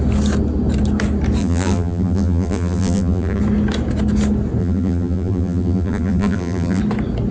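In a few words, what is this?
plastic strips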